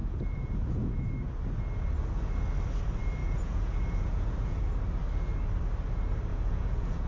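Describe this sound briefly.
Wind buffeting the microphone with a loud, steady low rumble.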